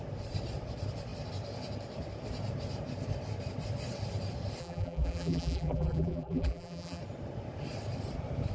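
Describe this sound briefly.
Scratching and scraping on a concrete floor as kittens play with a wooden stick dragged along it, over a steady background hum.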